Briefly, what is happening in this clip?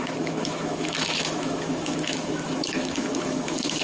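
Close eating sounds: a person biting and chewing grilled whole chicken, with scattered small clicks of a fork and plate.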